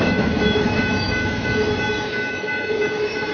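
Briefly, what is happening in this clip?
BNSF intermodal freight train rolling through a grade crossing.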